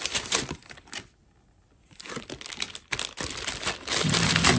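Clear plastic zip bag crinkling as hands open and handle it. The crinkling stops for under a second, about a second in, then starts again.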